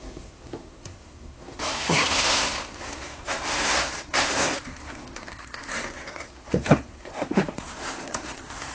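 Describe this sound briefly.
Thin plastic sheet crinkling and rustling in bursts as it is unfolded, spread and pressed by hand into a wooden frame.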